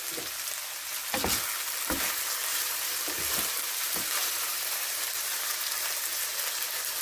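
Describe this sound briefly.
Chicken, bok choy and instant noodles sizzling steadily in a hot nonstick frying pan.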